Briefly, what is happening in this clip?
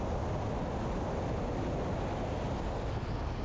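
Wind rushing over the microphone during a fast zipline flight, a loud steady rush heaviest in the low end, with the trolley running along the steel cable.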